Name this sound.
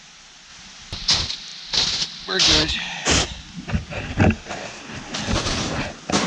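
footsteps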